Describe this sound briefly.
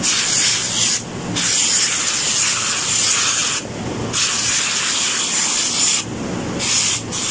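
Aerosol foaming cleaner hissing out of a spray can onto a computer keyboard in repeated bursts.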